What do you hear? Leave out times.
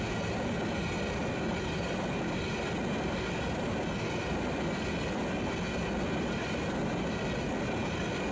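Freight cars rolling steadily past on steel wheels over the rails, with a continuous loud rumble and clatter and a faint, steady high-pitched wheel squeal.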